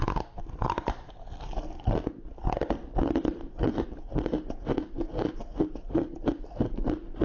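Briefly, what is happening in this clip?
Close-miked crunching and chewing of matcha-dusted shaved ice and ice chunks, with quick crisp bites packed one after another.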